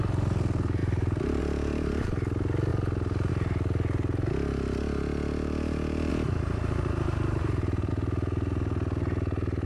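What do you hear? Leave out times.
Dirt bike engine being ridden, its pitch rising and falling with the throttle, with several quick revs.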